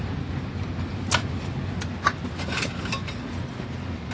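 Plastic parts of an inkjet printer's carriage being handled and pushed into place: a handful of short, sharp clicks and light rattles spread through, over a steady low hum.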